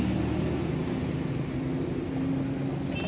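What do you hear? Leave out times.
Steady low engine drone of road traffic, with several hum tones shifting slightly in pitch as vehicles idle and move.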